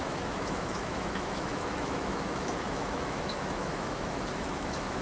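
Steady rain and wet snow falling, with scattered drops ticking.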